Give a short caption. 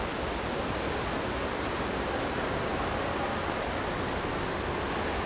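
Insects droning in a continuous high, even buzz over a steady outdoor hiss.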